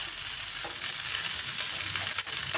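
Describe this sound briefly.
Fried rice sizzling in a hot wok, with a metal spatula scraping and clicking against the pan as the rice is stirred.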